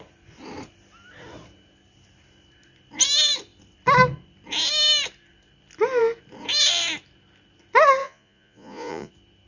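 Adult calico cat meowing repeatedly, answering a person: a few faint calls at first, then about seven louder, short, arching meows in the second half.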